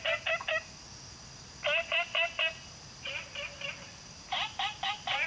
青蛙阿婆家, Taomi Ln., Puli Township - Different kinds of frogs chirping
Frog chirping, Many species of frogs, Insect sounds
Zoom H2n MS+XY
11 August 2015, ~21:00